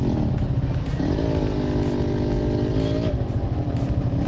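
Motorcycle engines running on a dirt trail. About a second in, one engine revs up, holds a higher steady pitch for about two seconds, then drops back.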